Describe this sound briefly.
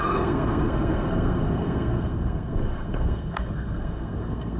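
A car driving along a road, heard as a steady rumble of engine and tyres.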